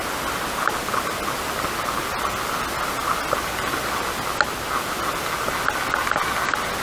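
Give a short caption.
Sharp clicks of the hook and swivel being handled against a Cuban yo-yo hand reel.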